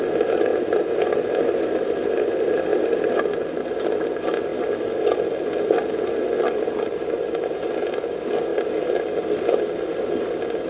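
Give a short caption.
Steady rushing noise in a flammability test chamber while a polyester fleece sample burns, with scattered small crackles.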